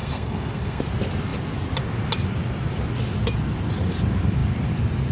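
Metal spatula scraping and clinking against an iron wok as noodles are stir-fried, with sharp irregular clinks and a light sizzle. A steady low rumble runs underneath.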